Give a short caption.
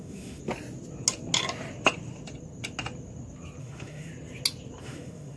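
Scattered light metallic clicks and taps as a washing-machine motor's coupling and mounting plate are handled and a screwdriver is worked on a screw.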